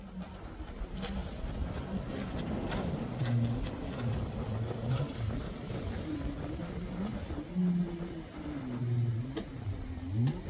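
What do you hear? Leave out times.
Jet ski engine revving up and down over and over as the craft spins in tight circles throwing spray.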